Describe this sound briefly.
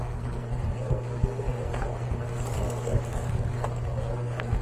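Plastic bag and packaging rustling as they are handled, in short bursts, over a steady low hum.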